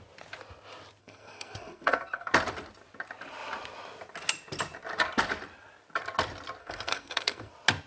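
Carpet being stretched with a power stretcher and pressed onto the tack strip at the wall: irregular bunches of clicks, scrapes and rustling, the loudest about two and a half seconds in.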